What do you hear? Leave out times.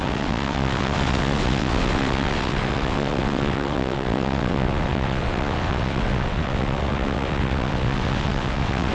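Pacific Ocean waves crashing against rocks.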